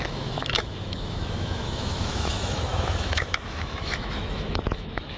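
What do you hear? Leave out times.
Outdoor ambience: a steady low rumble, like wind on the microphone or distant traffic, with scattered sharp clicks and knocks.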